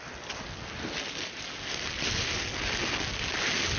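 Wind on the microphone and rustling, growing steadily louder, with a few faint footfalls on grass.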